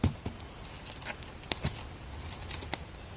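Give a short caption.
Split hickory log being pulled apart by hand, giving a few separate sharp cracks and snaps as the last wood fibres tear and it comes apart into two bow staves.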